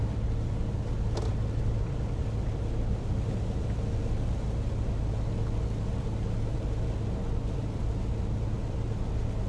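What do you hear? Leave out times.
Mitsubishi Fuso heavy truck cruising in the rain: a steady diesel engine drone under an even hiss of tyres and rain on a wet road.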